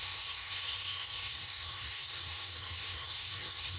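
Dan Kubin DMC 2.0 rotary tattoo machine running at 6 volts: a steady, even motor buzz from the needle stroke, its pitch wavering a little in the second half. It is wired positive up, which gives a very sharp, hard hit.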